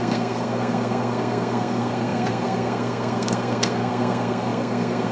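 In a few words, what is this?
machine hum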